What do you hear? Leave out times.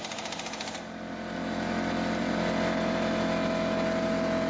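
Pneumatic impact wrench (air gun) running in long bursts with short breaks, hammering as it snugs up the brake caliper bracket bolts.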